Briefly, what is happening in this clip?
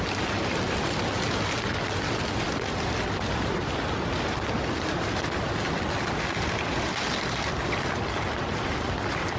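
Goats browsing a leafy oak branch at close range: a steady crackly rustle of leaves being pulled and stripped, with scattered sharp clicks.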